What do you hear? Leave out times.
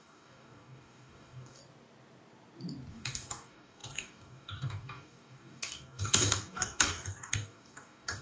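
Computer keyboard typing and mouse clicks: irregular sharp taps coming in short quick runs with pauses between.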